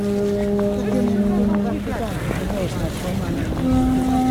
Ku Sloncu, Szczecin, Poland
Crowd at the cemetery.